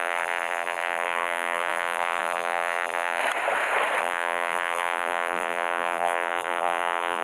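Sea surf washing steadily against a rocky shore, a constant hiss of moving water.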